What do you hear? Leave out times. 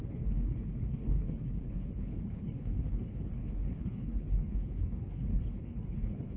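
Steady low rumble of an airliner cabin in flight during the descent to land: jet engine and airflow noise heard from a seat by the wing.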